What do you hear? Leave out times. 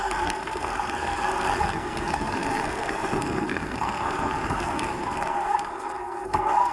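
Traxxas Slash RC car's brushless electric motor and geared drivetrain whining at a fairly steady pitch as the car drives, over a rushing noise, heard from a camera riding on the car.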